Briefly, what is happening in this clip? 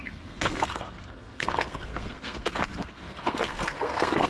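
Shallow river water splashing and sloshing while a hooked trout is fought close in on light line, with many short sharp clicks and knocks.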